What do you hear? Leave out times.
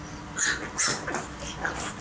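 Pug puppy giving a few short yaps.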